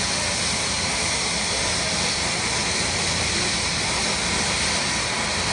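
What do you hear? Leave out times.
AH-64 Apache helicopter running on the ground with its main rotor turning, its twin turboshaft engines and rotor making a loud, steady whine and rush that does not change.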